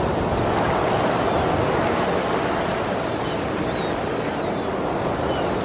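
Ocean surf ambience: a steady, even wash of waves with a few faint, short high chirps around the middle.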